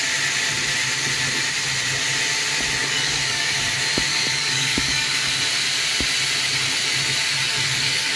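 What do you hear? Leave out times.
Lego Technic gear train driven by an electric motor, running with a steady whir and hiss and a few faint clicks.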